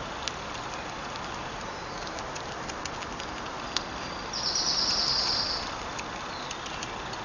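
A small bird's rapid trill, a little over a second long, about four and a half seconds in, with a few faint short chirps before and after. Scattered small sharp clicks throughout, from a fox squirrel gnawing at seeds on the feeder.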